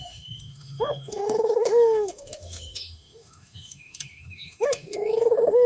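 Barbary doves cooing twice. Each call is a short opening note and then a long, rolling coo that drops at the end, with faint chirps of small birds behind.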